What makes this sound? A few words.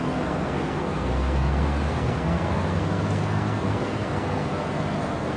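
room ambience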